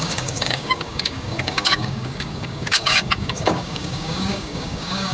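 Metal hand tool clicking and knocking against engine parts, with a few sharp clinks near the middle, over a steady low hum.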